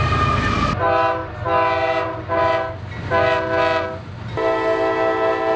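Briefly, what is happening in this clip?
A string of short clips of diesel locomotive air horns, several different horns each sounding blasts of steady tones, joined by abrupt cuts. Under them runs the noise of moving trains on the rails.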